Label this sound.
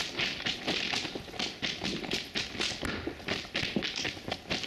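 footsteps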